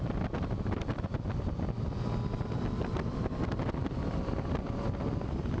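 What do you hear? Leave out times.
Motorcycle riding at road speed, heard through a bike-mounted action camera: steady, loud wind buffeting on the microphone over the engine running.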